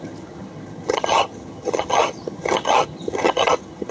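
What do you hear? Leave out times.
Kitchen knife cutting an onion on a wooden chopping board: irregular sharp knocks of the blade on the board, with short crunches as it slices through the onion.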